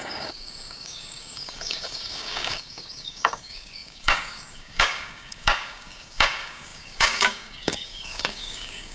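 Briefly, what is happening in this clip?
Scorched red deer antler being struck to break it at the scorched, brittle spot.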